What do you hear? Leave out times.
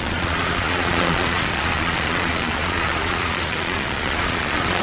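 A Fuxing CR400-series high-speed train passes through the station at speed.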